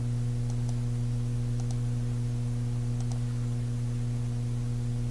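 Steady low electrical hum with a few faint, short clicks.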